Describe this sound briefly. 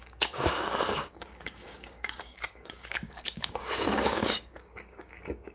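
Close-miked chewing and wet mouth sounds of eating soft spicy spaghetti noodles, with four louder slurps of noodles.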